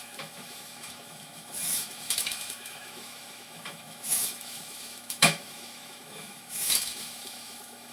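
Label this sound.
camera cable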